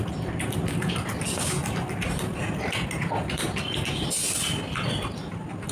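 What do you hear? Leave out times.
Close-up eating sounds of two people eating rice by hand: chewing and mouth clicks, and fingers working rice on metal plates.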